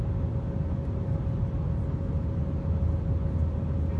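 Airliner cabin noise during the climb after takeoff: a steady, loud jet-engine and airflow rumble with a faint steady hum running through it. A brighter sound joins just before the end.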